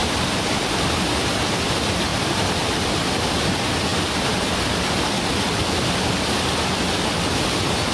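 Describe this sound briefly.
Rushing water of a rocky mountain stream, a steady, unbroken rush.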